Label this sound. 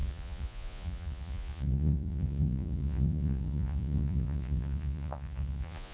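wind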